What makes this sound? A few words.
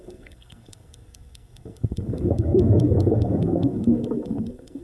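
underwater water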